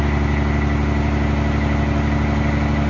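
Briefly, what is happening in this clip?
Detroit Diesel Series 60 12.7-litre inline-six diesel in a 1993 Peterbilt 379 dump truck, running steadily at raised revs.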